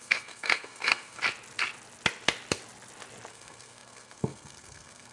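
Pepper mill being twisted over the pan, a crisp grinding in regular strokes about three a second that stops about one and a half seconds in. A few sharp clicks follow, and one more near the end.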